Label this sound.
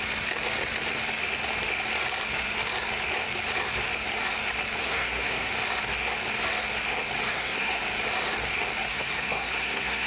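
electric whisk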